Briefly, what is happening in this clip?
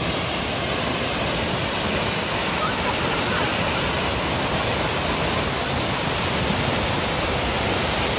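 Giessbach Falls, a tall waterfall, crashing down close by: a loud, steady rush of falling water that covers everything from deep rumble to hiss.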